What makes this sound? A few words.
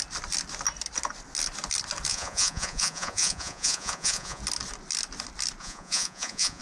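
ratchet wrench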